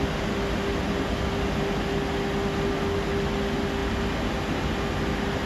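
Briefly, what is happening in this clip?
Automatic car wash running: large rotating side brushes scrubbing a car, a steady rush of noise with a constant machine hum underneath.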